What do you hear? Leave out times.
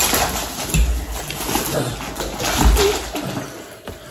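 Groceries being unpacked: plastic packaging rustling, with several irregular dull thumps as items are handled and set down on a wooden table.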